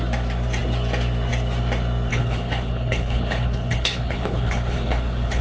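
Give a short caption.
Goat milking machine running.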